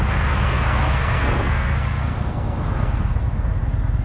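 Harley-Davidson V-twin motorcycle engine idling with a fast, steady low pulse. A rushing noise of passing traffic swells and fades over the first two seconds.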